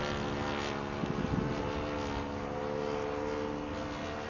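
A radio-controlled Piper Cub model airplane's engine and propeller make a steady, distant buzz as the plane flies overhead, its pitch drifting slightly.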